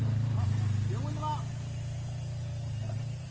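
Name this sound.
motorcycle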